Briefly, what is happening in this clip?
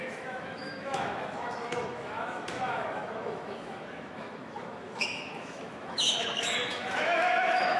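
Basketball game in a gym: voices of players and spectators echoing through the hall over a basketball bouncing and short sharp squeaks and knocks.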